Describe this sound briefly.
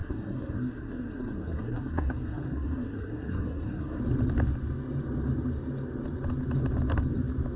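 A car driving on city streets: a steady low rumble of engine and road noise, with a handful of short, sharp clicks or knocks scattered through it.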